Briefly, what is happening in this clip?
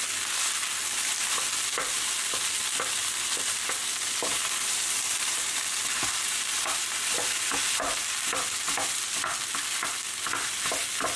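Ham fried rice sizzling in a hot skillet while a wooden spatula stirs and breaks it up, with a steady frying hiss and frequent irregular scrapes and taps of the spatula against the pan.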